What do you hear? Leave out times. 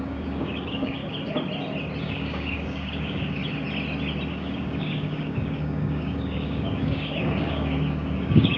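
Wild birds chirping and twittering in many short high notes throughout.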